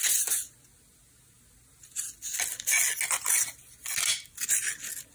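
Thin balsa-wood tags rustling and scraping against each other as they are handled and fanned through by hand, in scattered short strokes with one sharper click about four seconds in.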